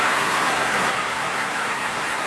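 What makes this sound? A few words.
rain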